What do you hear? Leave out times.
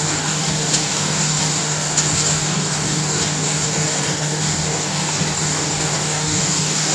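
Tractor engine and a one-row pull-type corn picker running steadily through standing corn, a constant low hum with steady machine tones, heard from a vehicle cab driving alongside.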